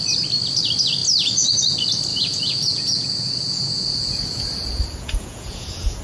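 A steady, high-pitched insect trill with a bird giving a quick series of short, downward-sweeping chirps over it; both stop about five seconds in. Quieter outdoor background follows, with two soft low thumps near the end.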